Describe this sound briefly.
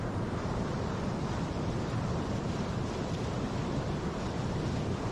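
Mountain stream rushing loudly and steadily over rocks and small waterfalls.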